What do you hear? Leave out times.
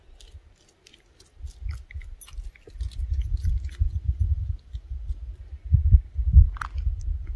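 Footsteps crunching and scraping over rocky, gravelly ground, with scattered sharp clicks of grit and stones.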